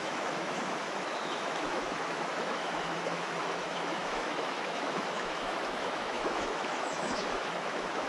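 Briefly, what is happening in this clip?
Steady rush of a creek's current, an even wash of running water.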